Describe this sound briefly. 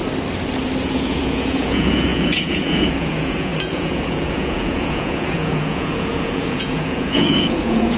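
Eggs frying in oil on a large flat iron griddle (tawa): a steady sizzle over a low rumble.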